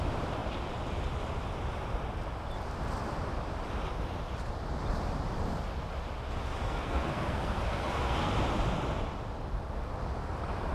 Soundscapes > Nature
WATRSurf-Gulf of Mexico Sunrise at Perdido Pass, Medium Size Breaking Waves QCF Gulf Shores Alabama Sony M10
Sunrise at Perdido Pass Beach, 40 feet from Shore, early morning surf, breaking waves, medium surf.
beach, seaside, surf